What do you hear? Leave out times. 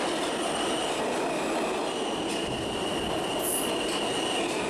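New York City subway train running into an underground station, its steel wheels squealing in a high steady pitch that shifts in steps over the rumble and clatter of the cars.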